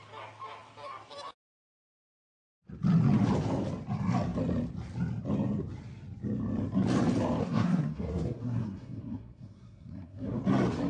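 Flamingos honking and chattering in a flock for about two seconds, then cut off; after a short silence, a big cat growls in loud, rough, repeated bouts, strongest about three and a half, six and a half and ten and a half seconds in.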